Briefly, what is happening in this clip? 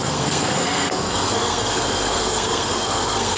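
Steam hissing steadily out of the top vent of a steel puttu tube set on a pressure cooker over a full gas flame, as the puttu steams.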